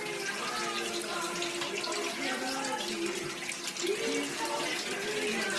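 Washing machine drain hose pouring a steady stream of water into a stainless steel sink, splashing continuously near the plughole during the wash cycle's pump-out.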